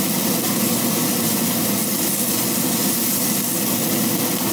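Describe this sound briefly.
Sliced onions, bell peppers and beef steaks sizzling steadily in oil on a hot griddle pan, turned now and then with metal tongs.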